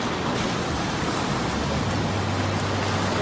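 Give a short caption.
Ocean surf: waves breaking and washing in.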